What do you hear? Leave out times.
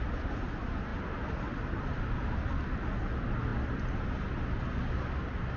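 Steady city street ambience: a low, even rumble of traffic with no distinct events.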